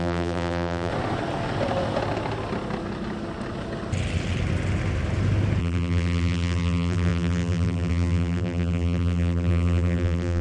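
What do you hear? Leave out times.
Tracked M8 High-Speed Tractor driving.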